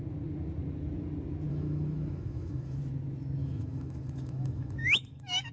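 Indian ringneck parakeet giving two loud, sharp squawks that rise steeply in pitch, about four and a half seconds in, over a steady low rumble.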